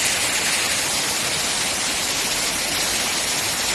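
Steady, even outdoor rushing noise with no separate events, like flowing water or wind.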